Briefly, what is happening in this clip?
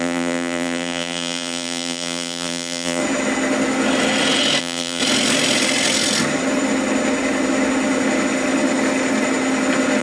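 Wood lathe running at about 1300 rpm with a steady motor hum.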